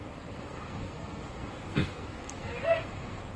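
Two short sounds over quiet room noise: a brief knock a little over one and a half seconds in, then, about a second later, a short high-pitched cry.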